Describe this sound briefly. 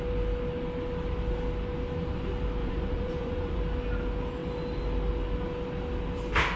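Inside a metro train carriage: a steady low rumble under a constant hum.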